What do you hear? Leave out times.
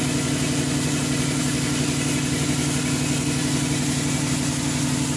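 Compressed-air garlic peeling machine and its piston air compressor running: a steady, engine-like mechanical drone with a constant hiss of air.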